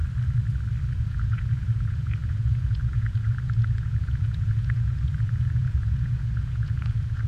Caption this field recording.
4 tracks: 2 omnis capturing the soundscape and low hum of the tube, and 2 hydros capturing aquatic life